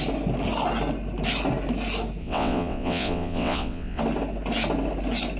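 A spatula scraping semolina around a metal kadhai as it roasts in ghee, in repeated rasping strokes a little under two a second.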